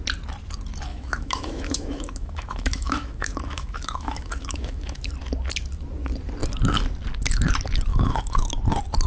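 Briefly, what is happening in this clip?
Close-miked chewing of homemade granola mixed into thick yogurt: irregular crunching and crackling.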